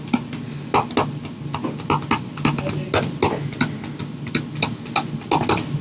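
Stylus tapping and clicking against a tablet screen during handwriting: light, irregular ticks, about three a second.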